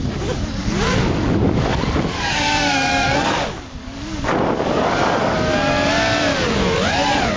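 Brushless motors and tri-blade Nazgul 5140 propellers of a 5-inch FPV freestyle quadcopter, heard from the onboard camera, whining with pitch rising and falling as the throttle changes. About four seconds in the throttle drops and the whine briefly sinks and fades, then comes back hard.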